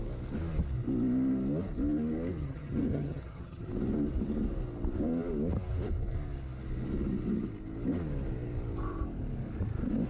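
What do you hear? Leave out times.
Yamaha YZ250 two-stroke dirt bike engine, heard close from the bike itself, revving hard and rising and falling in pitch again and again as the throttle is worked through a twisty trail.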